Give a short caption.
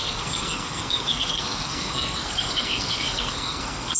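Small birds singing and chirping over a faint steady hiss of open-air background.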